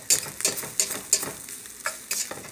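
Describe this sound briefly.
Fried rice sizzling in a large stainless steel pot over a lit gas burner, stirred continuously, with irregular scrapes and taps against the pot sides over a steady sizzle.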